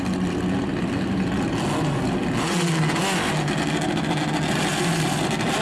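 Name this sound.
race car engine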